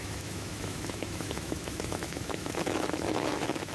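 Heavy rain pouring down, a steady hiss of rain on wet paving, with many sharp individual drops tapping on the umbrella overhead.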